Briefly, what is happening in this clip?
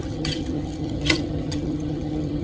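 Scattered light clicks and taps of food and kitchenware being handled.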